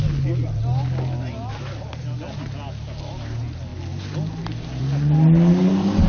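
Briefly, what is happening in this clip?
Engine of a pale green early-1950s Nash sedan running at idle.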